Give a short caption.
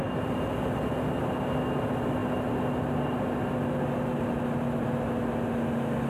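Scania 164L 580's V8 diesel running steadily on a downhill run, heard from inside the cab: an even engine drone with a steady whine over it.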